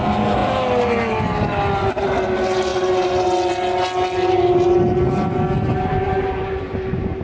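Race car passing at speed on a circuit: its engine note falls in pitch as it goes by, about half a second in, then holds a steady pitch as it carries on through the corner.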